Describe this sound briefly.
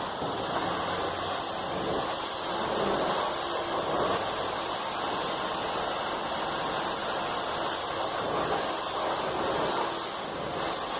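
Robotic underbody car wash's high-pressure water jets spraying up at a car's underside: a steady rushing hiss.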